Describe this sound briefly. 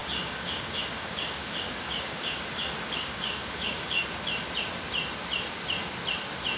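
Small animal chirping steadily.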